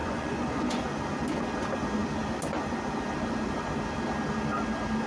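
Steady hum and hiss of a switched-on SNAT 1 kW pure sine wave toroidal inverter, with three sharp clicks in the first three seconds.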